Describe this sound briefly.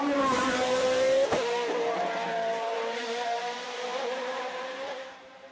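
Osella FA30 sports prototype's Zytek racing engine at full throttle on a hillclimb: a high-pitched engine note that rises through the gears and drops sharply on downshifts into the bends. This comes in several passes, with short quieter gaps between them.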